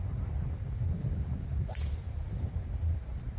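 TaylorMade SIM driver striking a golf ball off the tee: one sharp, ringing crack about one and a half seconds in. Under it runs a steady low rumble of wind on the microphone.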